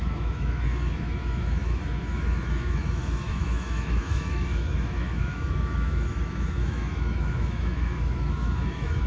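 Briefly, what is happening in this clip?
Electric dog grooming clippers running with a steady hum.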